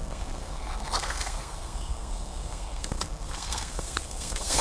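Lake water sloshing and splashing around a landing net as a freshly netted mirror carp moves in it at the bank's edge, with a louder splash near the end.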